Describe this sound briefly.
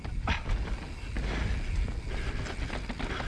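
Full-suspension mountain bike (Evil Wreckoning LB) descending a dirt and rock trail at speed: a steady low rumble of tyres rolling and air rushing past the helmet camera, broken by frequent short knocks and rattles from the bike over roots and rocks.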